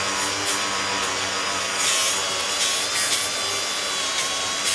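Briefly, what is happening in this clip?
Hilti AG 4S-A22 brushless cordless angle grinder with a Hercules grinding wheel grinding a steel tube smooth, a continuous harsh grinding over the motor's steady whine.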